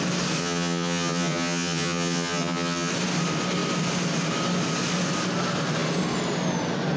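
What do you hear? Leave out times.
Handheld electric sander working a wooden stair tread.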